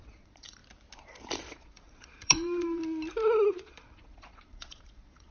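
A person eating soup from a spoon: small chewing and mouth clicks, with a slurp from the spoon about a second in and another near the end. About two seconds in, a short closed-mouth hum, "mm", lasting about a second.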